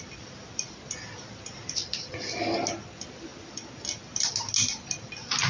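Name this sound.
hand handling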